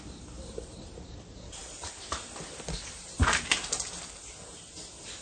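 Footsteps and scuffs on a dusty, gritty floor as someone walks into a room, with a few sharp knocks and a quick cluster of loud clatters about three and a half seconds in.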